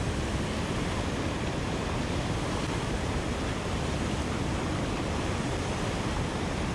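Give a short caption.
Steady roar of rushing water, loud and unbroken.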